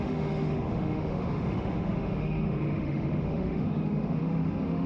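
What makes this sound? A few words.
race car engine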